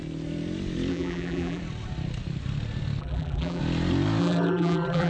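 Enduro dirt bike engine running under throttle, its pitch wavering as the rider works the throttle. About three and a half seconds in it revs higher and gets louder.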